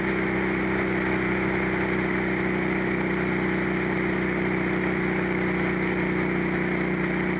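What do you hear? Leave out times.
Motorcycle engine and exhaust running at a steady cruise, heard with wind rushing over the rider's microphone.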